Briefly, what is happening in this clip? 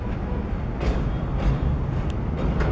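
Container freight train wagons rolling past over a steel girder railway bridge: a steady rumble with scattered clacks from the wheels.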